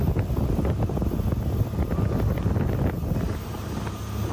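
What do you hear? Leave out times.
Wind buffeting the microphone on a fast-moving motorboat, over the steady running of its engine.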